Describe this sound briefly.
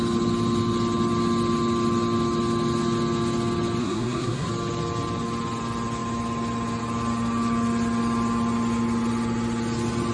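Hydraulic power unit of a scrap metal baler running, its electric motor and pump giving a steady hum with several constant tones.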